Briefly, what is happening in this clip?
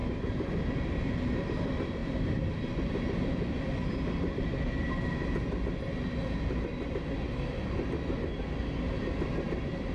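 Freight train of coal hopper cars rolling past at speed: a steady rumble and roar of steel wheels on the rails, with a faint steady high-pitched tone over it.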